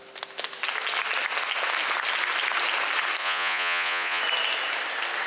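Audience applause: a few scattered claps, then full, steady clapping builds about half a second in, just after the performers' bow.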